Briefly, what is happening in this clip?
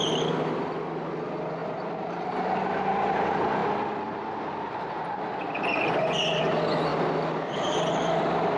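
Go-kart motor running continuously.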